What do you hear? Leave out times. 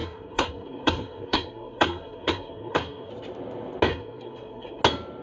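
Hammers striking a red-hot steel blade on an anvil as it is forged by hand, sledgehammer blows alternating with a hand hammer, each strike ringing.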